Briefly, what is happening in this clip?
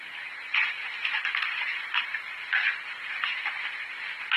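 Slime being squeezed, poked and folded by hand.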